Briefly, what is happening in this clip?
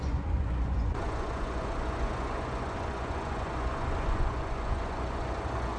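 The 2017 Volkswagen Caravelle T6's 2.0 TDI inline-four common-rail diesel idling steadily, with its diesel clatter.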